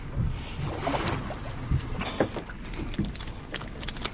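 Wind buffeting the microphone and water sloshing against the side of a fishing boat, with scattered short clicks and knocks.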